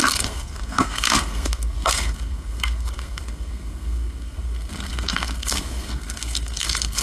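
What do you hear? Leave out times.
Crunchy slime being squeezed and pressed by hand. First, a foam-bead (floam) slime gives a dense run of sharp crackles and pops.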